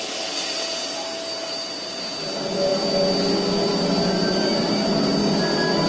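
A steady rushing, hissing noise with a thin high steady tone, joined about two seconds in by a louder low droning hum.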